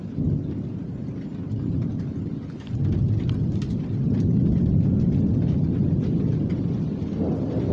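Thunder rumbling during a violent thunderstorm, swelling sharply about two and a half seconds in and staying loud, over falling rain.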